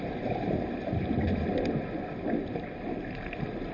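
Muffled churning and rushing of water heard through an underwater camera at the bottom of a pool, as finned swimmers kick and scramble nearby. There is a heavier low surge about a second in and a few faint clicks later on.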